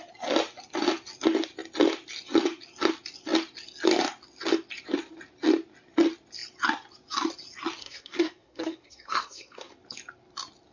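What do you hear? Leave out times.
A person biting and chewing hard ice.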